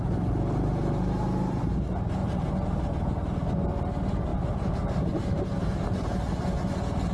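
Honda Trail 125's single-cylinder four-stroke engine running at a steady pace while the bike is ridden along a dirt trail, with wind rushing over the microphone.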